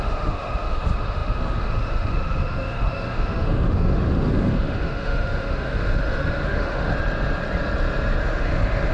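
Kawasaki Z250 motorcycle engine running on the move at about 40 km/h under heavy wind rumble on the microphone, its pitch climbing a little in the second half as the bike speeds up. The owner believes this engine needs its valve clearance adjusted.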